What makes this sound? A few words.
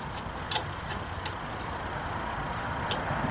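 hose fitting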